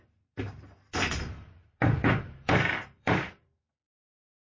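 Hammer striking a metal setting tool held on leather to fasten hardware: about six uneven blows in three seconds, each a sharp knock with a short ring.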